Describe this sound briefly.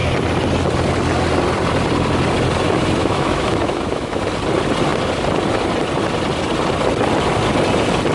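Light single-engine aircraft's piston engine and propeller running on the ground, heard from inside the cockpit.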